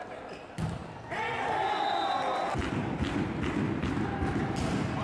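A volleyball rally ends in a sharp hit about half a second in. Players then shout and cheer, over a dense clatter of claps and thuds that echoes in the sports hall from about halfway through.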